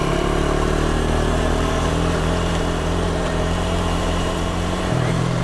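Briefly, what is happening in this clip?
TVS Apache motorcycle engine running under way on a dirt track, its note climbing slightly.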